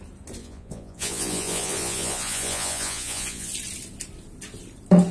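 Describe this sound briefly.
Water splashing and running over a soaked rug.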